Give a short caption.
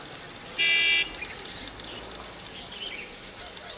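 Small birds chirping and twittering throughout.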